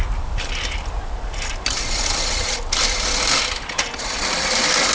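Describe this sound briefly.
A hand-pushed lawnmower running over grass.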